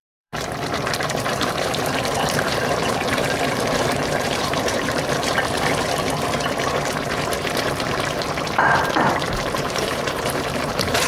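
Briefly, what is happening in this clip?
Beef in red curry sauce sizzling and bubbling in a wok while a spatula stirs and scrapes through it, with scattered clicks and a couple of sharp clacks of the spatula on the pan.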